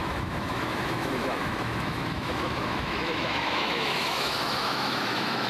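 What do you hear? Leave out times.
Jet noise from a Boeing 737-800's CFM56-7B turbofans as the airliner slows on its landing roll, a steady hiss and rumble mixed with wind on the microphone.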